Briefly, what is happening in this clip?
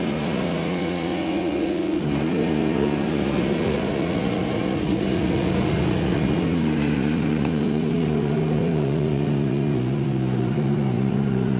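Corvette C6 sports sedan race car's engine heard from inside the car at race pace, its pitch climbing through the gears with sharp drops at each of several upshifts, and falling away in stretches under braking and downshifts.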